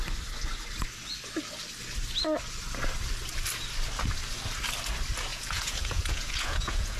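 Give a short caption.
Handling noise from a handheld camera being swung about: a fluctuating low rumble with scattered knocks and clicks, likely footsteps on rock among them.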